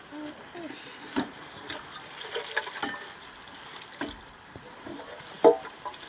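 Wet greens rustling and dripping water as they are handled in a metal pot of water, with scattered light clicks and scrapes from a wooden stick stirring greens in a wok. A single short, loud sound comes near the end.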